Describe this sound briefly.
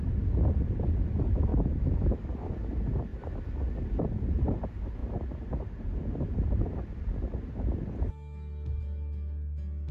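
Wind buffeting the microphone over the rumble of a vehicle driving at road speed, swelling and easing unevenly.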